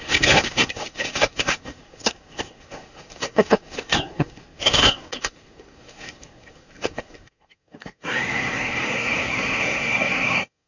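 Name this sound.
stand mixer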